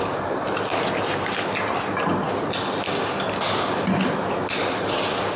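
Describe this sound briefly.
Close-miked eating sounds: soft, scattered mouth clicks and small crunches of raw vegetables being chewed.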